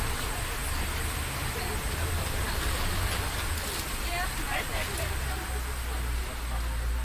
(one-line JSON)
{"title": "vienna, rathausplatz, tram - wien, rathausplatz, strassenbahn", "date": "2008-05-20 23:40:00", "description": "international city scapes - social ambiences and topographic field recordings", "latitude": "48.21", "longitude": "16.36", "altitude": "187", "timezone": "Europe/Berlin"}